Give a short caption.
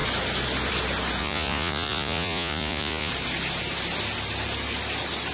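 Steady rush and hiss of water, a continuous even noise without breaks.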